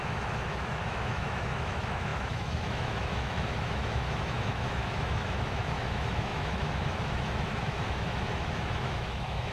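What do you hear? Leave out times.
Freight train of tank cars rolling steadily past at a street crossing, its wheels and cars giving a continuous rumble.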